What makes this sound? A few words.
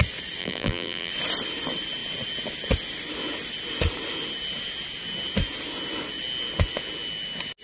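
chopping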